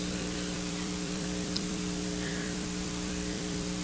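Steady electrical mains hum, a buzz of several steady tones over a faint hiss, with one tiny tick a little under two seconds in.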